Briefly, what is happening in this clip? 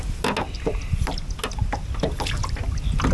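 Steady low rumble of wind and water around a small fishing boat, with scattered light clicks and knocks from handling a spinning rod and reel.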